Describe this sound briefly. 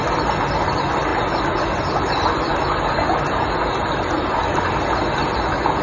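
Steady high-pitched chirring of an insect chorus, like crickets.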